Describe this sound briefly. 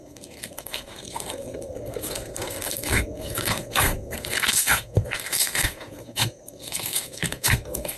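Glossy slime being squished and stretched by hand, giving irregular runs of sticky clicks and crackling pops.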